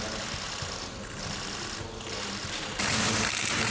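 Low room murmur, then about three seconds in a sudden, louder rapid clatter of many still-camera shutters firing in quick succession.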